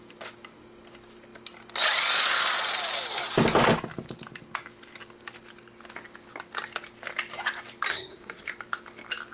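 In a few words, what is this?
impact driver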